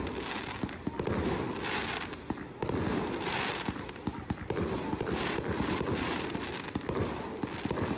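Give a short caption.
Aerial fireworks display.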